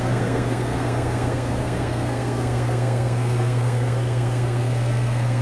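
Broan ceiling exhaust fan running, its steady airflow hiss overlaid by a constant low buzz; the fan otherwise runs quietly and moves air well despite the buzz.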